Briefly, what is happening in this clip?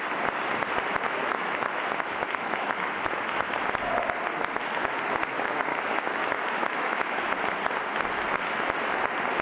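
Audience applauding steadily to welcome a performer onto the stage, a long, even round of clapping.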